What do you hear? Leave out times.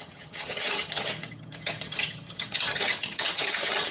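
Thin clear plastic wrapping crinkling and crackling in quick, irregular bursts as it is pulled and peeled off a fashion doll's legs by hand.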